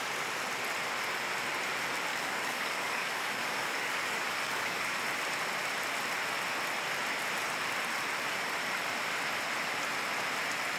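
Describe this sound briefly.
Heavy rain pouring steadily onto a concrete rooftop and palm trees.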